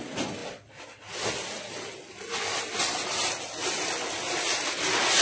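Saree fabric rustling and swishing as it is handled and unfolded, a hissy rustle that grows louder from about one and a half seconds in and is loudest near the end.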